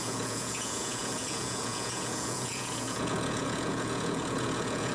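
Bench-motor-driven wire wheel running with a hardened steel knife blade pressed against it, scrubbing off forge scale before tempering. The motor hums steadily under a harsh, squealing scrub, and the highest hiss drops off about three seconds in.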